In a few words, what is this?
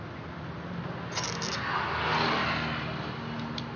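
traffic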